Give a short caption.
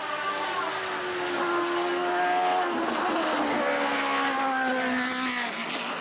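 Osella FA30 sports-prototype race car engine at high revs as the car climbs and passes.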